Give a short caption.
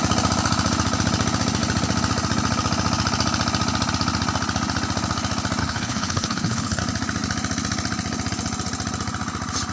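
Small boat's engine running on the river with a rapid, steady beat, slowly fading as the boat draws away.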